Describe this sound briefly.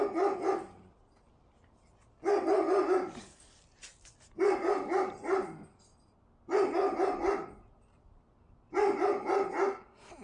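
A big dog barking over and over.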